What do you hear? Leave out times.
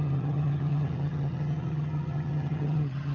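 Utility vehicle's engine running steadily as it drives over the beach sand, heard from the seat.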